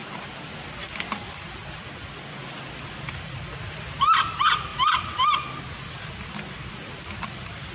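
Four short, high-pitched animal calls in quick succession about four and a half seconds in, each rising then falling in pitch, over a steady high hiss.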